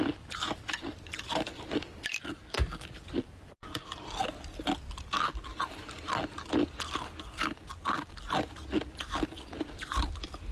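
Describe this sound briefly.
A person biting and chewing an icicle: a dense, irregular run of sharp crunches as the hard ice breaks between the teeth.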